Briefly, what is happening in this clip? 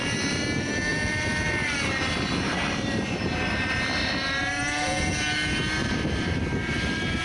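Nitro-engined radio-control helicopter in flight: a steady high engine and rotor whine.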